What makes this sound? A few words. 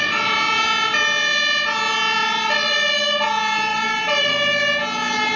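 fire engine siren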